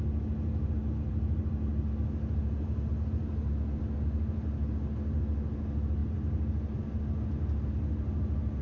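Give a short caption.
Mercedes-Benz 2442 coach heard from inside the passenger cabin while driving: a steady low rumble of engine and road noise.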